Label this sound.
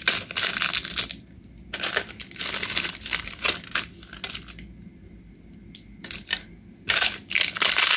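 plastic bag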